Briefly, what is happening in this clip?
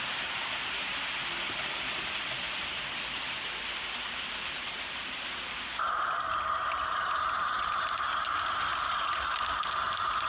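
Model trains running on a model railway layout. First there is a steady hiss.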